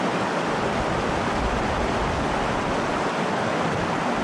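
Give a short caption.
River water flowing steadily, a constant rushing hiss without breaks.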